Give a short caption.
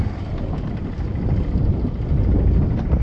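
Single-cylinder engine of a 2014 KTM 690 Enduro R motorcycle running on a rough downhill trail. Irregular knocks and rattles from the bike run through it the whole time.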